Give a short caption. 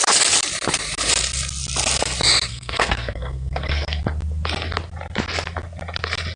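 Footsteps crunching through dry leaf litter at a steady walking pace, with a low steady hum underneath.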